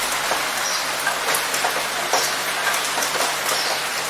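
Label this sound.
rain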